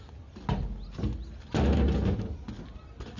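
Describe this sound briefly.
Footsteps of someone walking on a railway track's ballast and sleepers, with handling noise on a phone microphone: about six irregular thuds and crunching, rustling bursts.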